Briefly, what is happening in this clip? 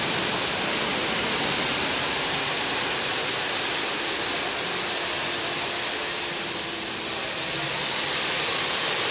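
A whirlpool of water pouring down from a ceiling bowl as a falling column into a pool below: a steady, loud rush and splash of falling water.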